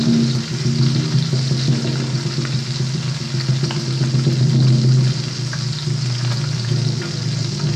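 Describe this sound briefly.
A batter-coated tenor saxophone deep-frying in a tray of hot oil, sizzling and bubbling steadily, amplified through microphones, with a low hum underneath.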